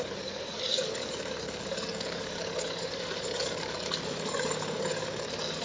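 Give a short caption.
Eschlböck Biber 78 wood chipper and the tractor driving it, running steadily under load while chipping whole branches, with irregular louder cracks and surges as wood goes through the drum.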